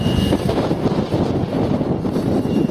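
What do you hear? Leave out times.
Align T-Rex 600 radio-controlled helicopter with a nitro glow engine flying overhead, its engine and rotor head running with a steady high whine over a rumble.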